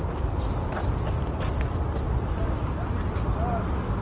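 Outdoor ambience: a steady low rumble with faint, indistinct voices in the distance and a few light clicks.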